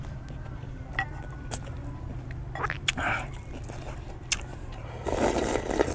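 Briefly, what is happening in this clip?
A person eating instant noodles: sharp clicks of chopsticks against a ceramic bowl and chewing.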